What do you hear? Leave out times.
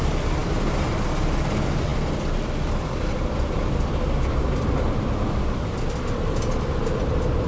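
In-cabin sound of a 2007 VW GTI's turbocharged 2.0-litre four-cylinder being driven hard on track, under road and wind noise.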